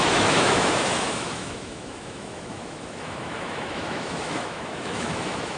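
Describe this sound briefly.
Waves washing in and drawing back in slow surges, about four swells.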